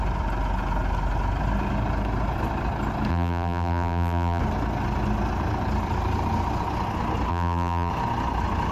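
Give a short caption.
Diesel engine of a 1994 Mack truck idling steadily, with a low hum under a steady whine.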